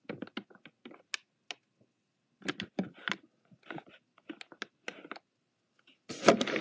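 Handling noise on the phone that is recording: scattered light clicks and taps, then a louder burst of rubbing and knocking about six seconds in as a hand passes close over the phone.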